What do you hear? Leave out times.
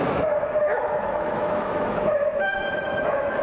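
Dog whining repeatedly in drawn-out whines over the steady hubbub of a large indoor show hall.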